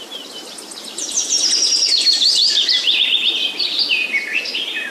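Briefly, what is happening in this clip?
Birds chirping and singing in a busy chorus of quick, high, rising-and-falling notes and trills that swell and fade in waves.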